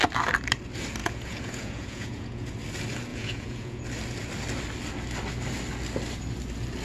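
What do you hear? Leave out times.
Thin plastic takeout food lids being handled and pulled off.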